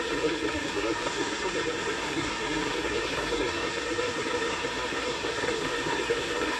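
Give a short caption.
Kettle heating water toward the boil: a steady hiss with a faint hum, slowly growing louder.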